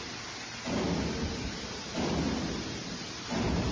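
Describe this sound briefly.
Electric crane hoist humming steadily while a steel truck-scale module hangs on lifting chains.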